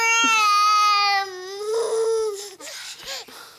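A baby crying in pain: long, loud wails that break off about two and a half seconds in, leaving quieter, shorter cries.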